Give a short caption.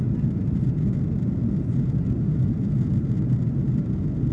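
Steady low rumble of jet engines and rushing air heard inside the cabin of an Airbus A330-300 climbing after takeoff.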